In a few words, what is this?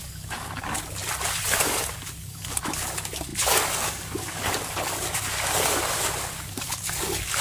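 water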